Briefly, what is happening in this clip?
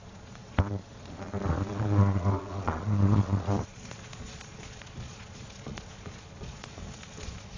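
Sliced onion and carrot sizzling in hot oil in a stainless steel frying pan, with scrapes and clicks of a wooden spatula stirring.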